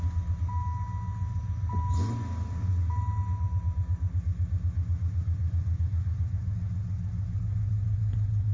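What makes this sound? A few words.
car engine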